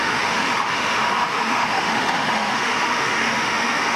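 Food processor running with its strip-cutting disc, shredding zucchini pushed down the feed tube into strips. The steady motor and cutting noise drops off sharply near the end as the machine is switched off.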